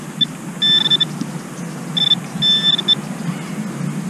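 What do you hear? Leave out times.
A handheld metal-detecting pinpointer beeps in short high bursts, some single and some in quicker runs, as it is probed through a dug plug of soil and turf. The beeps signal a metal target close to its tip. Soil and grass rustle softly as they are handled.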